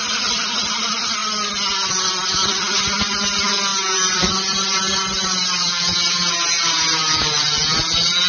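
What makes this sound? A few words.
rotary tool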